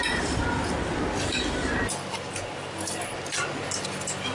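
Eating sounds: a few sharp clicks and crackles of crisp masala dosa being torn by hand and chewed.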